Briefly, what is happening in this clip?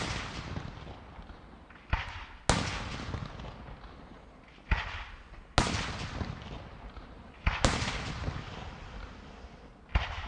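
Aerial firework shells, mainly 75 mm, bursting one after another.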